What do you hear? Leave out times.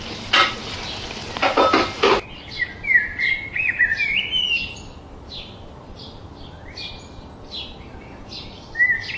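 Birds chirp again and again in short rising calls.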